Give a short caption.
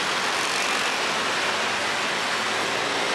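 Steady street ambience: a continuous even rush of traffic noise at one level throughout.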